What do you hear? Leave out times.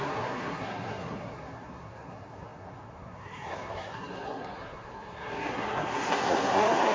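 Small waves washing up on a beach in two slow swells, with some wind on the microphone.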